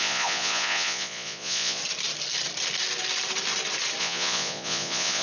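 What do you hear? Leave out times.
Clear plastic wrapping crinkling and rustling as it is pulled off a thick nail-table mat, a dense run of crackles throughout.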